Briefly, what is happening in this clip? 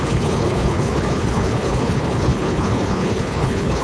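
Coloured pencil shading on paper: a faint, steady scratching of the lead rubbing across the sheet.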